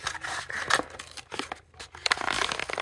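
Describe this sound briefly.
Packaging bag and its paper wrapping being torn open by hand: a run of irregular crinkling, rustling and tearing crackles.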